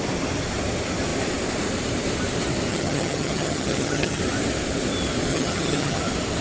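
Steady low-pitched background noise with no clear source, like wind on a microphone, with a faint single click about four seconds in.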